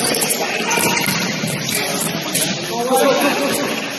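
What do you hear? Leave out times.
Futsal game sounds on an indoor court: players' distant shouts.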